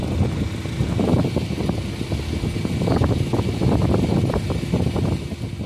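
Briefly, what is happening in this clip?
Wind buffeting the microphone in uneven gusts, over the low rumble of a jet airliner landing on a distant runway.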